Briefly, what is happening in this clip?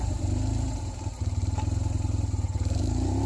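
BMW R1200GS boxer-twin engine running under way on a gravel road.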